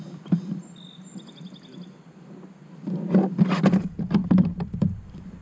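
Knocking and clattering against a kayak as a just-landed smallmouth bass is handled on board, loudest over about two seconds past the middle. A short run of high chirps comes earlier.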